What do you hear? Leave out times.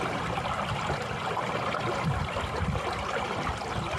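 Shallow creek trickling and babbling steadily over a low step of stones and ice.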